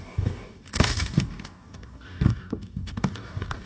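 Handling noise: an irregular run of clicks, taps and knocks as hands work a baitcasting rod and reel on a boat deck.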